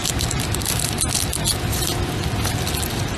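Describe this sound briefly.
A beaver kit chewing and tearing at leafy plants close up, with irregular crunchy clicks and crackles in clusters over a steady low rumble.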